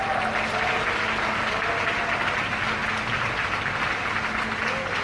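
Audience in a theatre applauding: steady, dense clapping from many hands, with a few faint voices in the crowd.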